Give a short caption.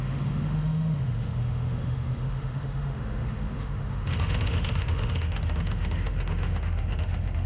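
Hot rod and street rod engines running as cars drive slowly past one after another, the engine pitch rising briefly a few times.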